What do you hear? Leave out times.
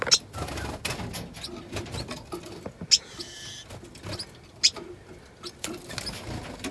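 A mixed aviary flock of finches and waxbills giving short high chirps and squeaks.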